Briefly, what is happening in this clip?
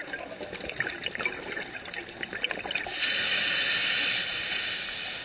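Scuba diver breathing through a regulator underwater: three long, crackling bursts of exhaled bubbles, with a short hissing inhalation between them.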